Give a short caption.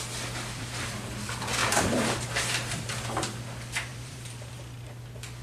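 Sheets of paper rustling as they are handled.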